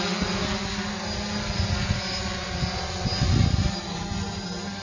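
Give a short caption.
DJI F550 hexacopter's six electric motors and propellers buzzing as it hovers and manoeuvres, the pitch rising and falling as the motors speed up and slow down.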